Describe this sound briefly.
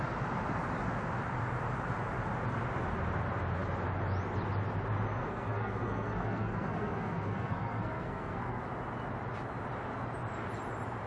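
Boeing 767's twin turbofan engines at climb power as the jet climbs away after takeoff.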